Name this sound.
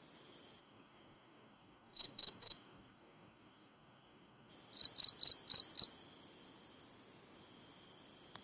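cricket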